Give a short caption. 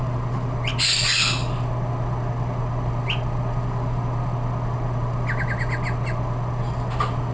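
A hand-held duckling giving a few short peeps and squawks.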